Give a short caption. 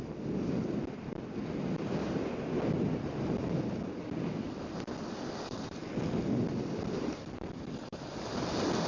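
Rushing wind buffeting the microphone of a skier's camera during a downhill run, mixed with the hiss of skis sliding on groomed snow.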